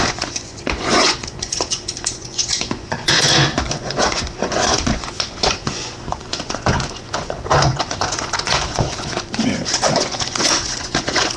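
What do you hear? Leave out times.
Plastic wrapping crinkled and torn off a cardboard trading-card box, and the box opened by hand, in irregular crackles and clicks.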